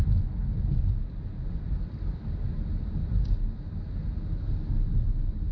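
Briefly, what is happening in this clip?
Cabin noise inside a 2020 Mazda CX-30 on the move: a steady low rumble of road and tyre noise.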